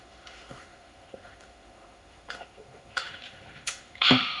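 Soda being sipped and swallowed from plastic cups: quiet drinking with a few small clicks, then a louder short burst about four seconds in.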